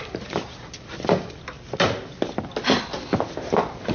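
Knocks and bumps of a wooden bread box cabinet and its small door as a doll is shoved inside: a string of sharp wooden taps with three louder knocks.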